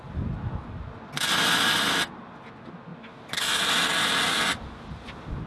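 Two welding bursts from a MIG welder tacking a steel ring handle onto a plough-disc wok. Each is a steady, loud hiss of about a second that starts and stops sharply.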